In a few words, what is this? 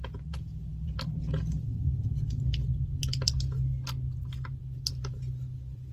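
keyring clasp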